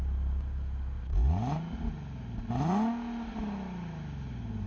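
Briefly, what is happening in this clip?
Nissan 370Z's 3.7-litre V6 idling steadily at the tailpipes.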